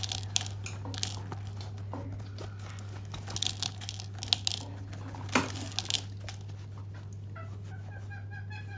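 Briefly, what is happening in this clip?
Small plastic bean-bag filling pellets pouring and being shaken out of a cut fabric bag into a plastic bowl: a rattling hiss of pellets landing.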